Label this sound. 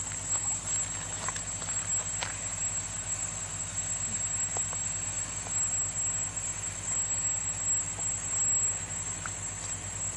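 ambient noise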